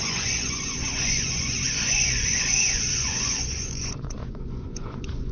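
Spinning reel buzzing steadily while a hooked fish, which the angler takes for a lake trout, is fought on the line; the buzz cuts off abruptly about three and a half seconds in.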